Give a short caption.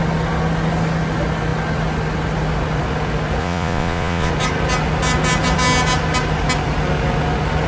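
Large farm tractor's diesel engine running steadily as it rolls slowly forward at the head of a convoy.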